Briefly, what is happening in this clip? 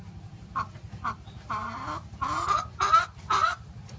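A naked-neck chicken clucking, about a dozen short calls at an uneven pace.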